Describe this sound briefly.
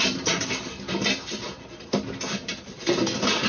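Gloved hands working inside a metal stovepipe section for a hot tent's wood stove: irregular scraping and rattling of metal on metal.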